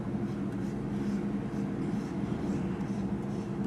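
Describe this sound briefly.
Stylus tip scratching and rubbing across the surface of a drawing tablet as strokes are drawn, over a steady low hum.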